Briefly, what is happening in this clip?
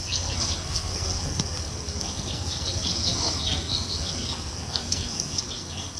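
Outdoor ambience: small birds chirping over and over above a steady high-pitched insect drone, with a low steady hum underneath.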